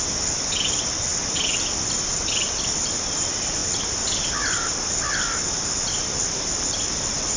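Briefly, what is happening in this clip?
Insect chorus of crickets: a steady, high-pitched trilling with no break.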